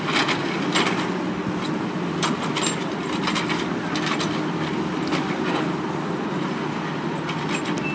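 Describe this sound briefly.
Steady hum of construction machinery engines running, with scattered sharp clanks and knocks.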